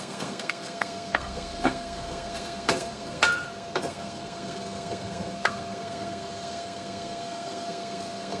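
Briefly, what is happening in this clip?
Hammer strikes on a freshly cast aluminium engine block, an irregular run of sharp metallic knocks that shake loose the leftover casting sand.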